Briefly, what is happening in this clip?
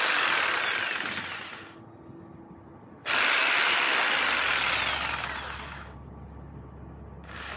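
Ingco 650 W corded jigsaw running and cutting wood.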